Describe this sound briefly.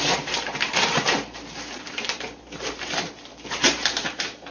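Plastic mailer wrapping on a parcel crinkling and rustling as fingers pick and pull at it and its packing tape.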